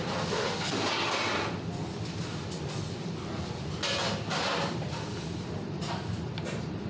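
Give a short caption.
Commercial kitchen background: a steady low machine hum, with scattered knocks and clatters of handling.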